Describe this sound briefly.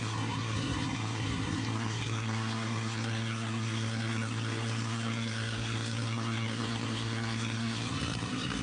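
Massey Ferguson 9500 tractor's diesel engine working hard under the heavy load of two harrows dragged through tilled soil: a loud, steady drone that holds one pitch throughout.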